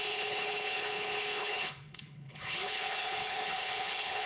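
Cordless drill driving the Snapdrill pipe hole-cutter, its hole saw spinning free with no pipe in the clamp, as the tool's automatic feed is shown. It runs with a steady whine, stops just before two seconds in, then spins up again with a rising whine about half a second later and runs steadily.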